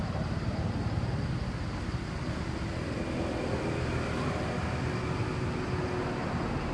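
Steady outdoor background noise: a low rumble with an even hiss over it, and no distinct events standing out.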